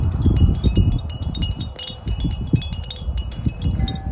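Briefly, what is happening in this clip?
Wind chime ringing, several metallic tones overlapping and fading.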